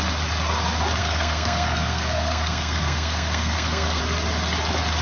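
Onions and tomatoes frying in oil in a wok: a steady, even sizzle, with a low steady hum beneath it.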